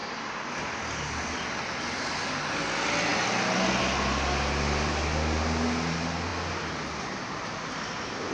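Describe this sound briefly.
Outdoor traffic noise.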